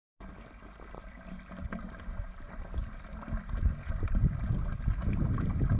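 Water gurgling and splashing inside a steel borewell casing around a corrugated hose lowered into it, growing steadily louder.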